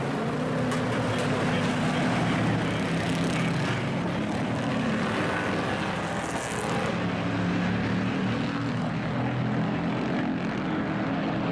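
Engines of several racing pickup trucks running at speed around an oval track, a steady drone of many engines together.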